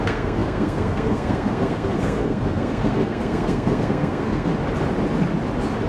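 Interior of an R160 subway car running at speed: a steady rumble of wheels on rail, with a few faint clicks.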